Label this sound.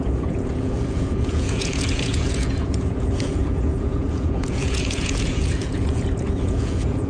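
fishing reel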